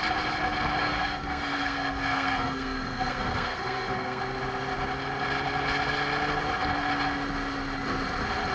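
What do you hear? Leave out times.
Motorcycle engine running while riding along, its note rising and falling slowly with the throttle, heard from a camera mounted on the bike over a steady rush of wind and road noise.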